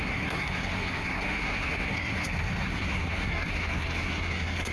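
Heavy diesel engines running steadily with a deep hum that strengthens in the second half, and a few light clicks.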